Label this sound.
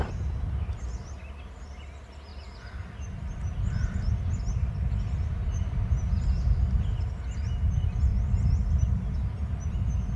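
wind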